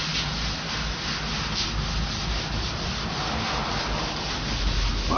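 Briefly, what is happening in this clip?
SOS steel-wool soap pad scrubbing across a painted car hood, scouring off the top paint layer softened by oven cleaner, a steady scratchy rubbing.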